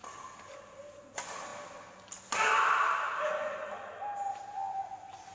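Badminton rally: rackets striking a shuttlecock with several sharp smacks, the loudest about two seconds in, echoing in the hall.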